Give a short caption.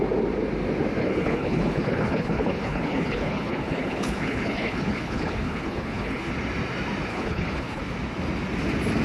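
Freight train hauled by electric locomotive E191 014 passing close by: a steady rumble and clatter of the wagons' wheels on the rails, with a few sharp clicks.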